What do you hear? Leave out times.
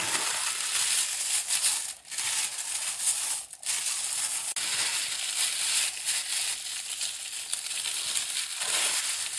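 Steady crinkling and rustling of material being handled close to the microphone.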